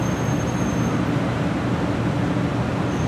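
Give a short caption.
Hello Kitty-liveried 500 Series shinkansen rolling slowly along the platform as it comes to a stop: a steady low hum and rumble.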